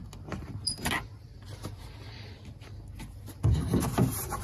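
Engine-cover latch on an Argo's plastic body being undone: a few small clicks and one sharp snap with a short metallic ping about a second in. From about three and a half seconds, the plastic cover is lifted and shifted with a rubbing, scraping noise.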